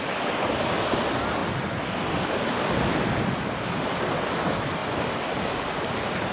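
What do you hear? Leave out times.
Wind blowing across the camera microphone outdoors.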